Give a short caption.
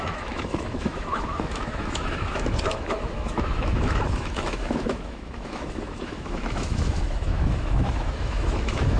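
Wind buffeting the microphone over the rumble, rattling and knocking of an electric mountain bike riding over rough trail, with frequent short clacks.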